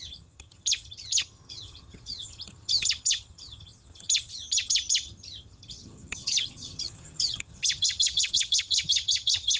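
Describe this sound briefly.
Bar-winged prinia (ciblek) calling: sharp, high chirps repeated in quick runs.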